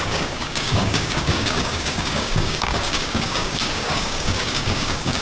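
Horse's hoofbeats on the sand footing of an indoor arena: soft, irregular thuds with occasional sharper clicks.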